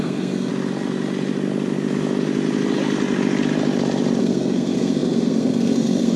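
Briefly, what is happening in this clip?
Chainsaw running steadily at a distance, with a few sharp ticks now and then.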